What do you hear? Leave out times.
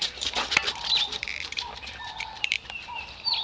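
Birds chirping and calling over and over in short high notes, with a lower run of repeated notes beneath them, broken by scattered sharp clicks and rustles.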